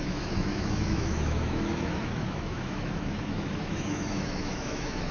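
Steady background noise: a constant hiss with a low rumble and faint hum, with no distinct events.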